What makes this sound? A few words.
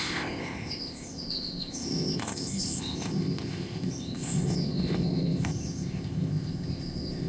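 birds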